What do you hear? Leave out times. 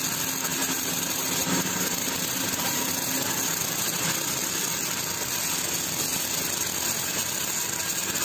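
Electric arc welding on a steel girder plate: the welding arc runs without a break, a steady hiss.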